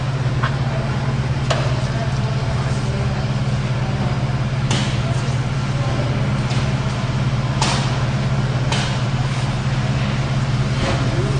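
Steady low mechanical hum with a few faint sharp clicks scattered through it.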